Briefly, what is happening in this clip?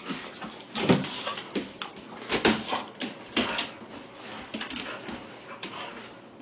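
Dogs play-fighting, snarling and giving short yelps and whines in quick, irregular bursts.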